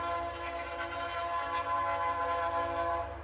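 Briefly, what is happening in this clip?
Nathan K3L three-chime air horn on a VIA Rail F40 diesel locomotive sounding two long blasts.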